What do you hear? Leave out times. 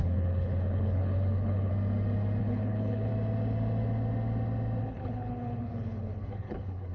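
Honda GL1800 Goldwing's flat-six engine running under way on the road, heard from the rider's helmet. It holds a steady note for most of the time.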